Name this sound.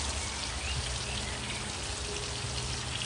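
sizzle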